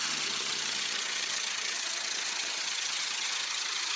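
Cordless drill running steadily at speed, spinning the screw of an upside-down scissor jack that spreads against a foam run-flat insert to force it down into an ATV tire.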